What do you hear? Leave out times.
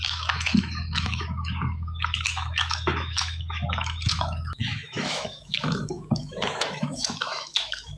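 Close-up wet eating sounds: chewing, lip smacking and fingers squishing rice and saucy chicken, many short clicks and smacks.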